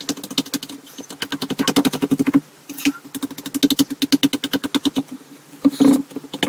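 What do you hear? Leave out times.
Paintbrush scratching and dabbing paste on a plastic lid and a cardboard surface: faint, rapid scratchy strokes that come in short irregular runs.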